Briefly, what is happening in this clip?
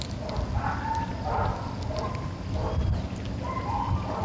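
Marmosets feeding give faint, very short, high-pitched chirps, a dozen or so scattered irregularly. Soft clicks and rustles sound beneath them.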